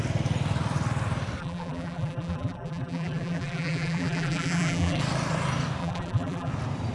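Low, steady engine hum of motor traffic, swelling twice as vehicles pass.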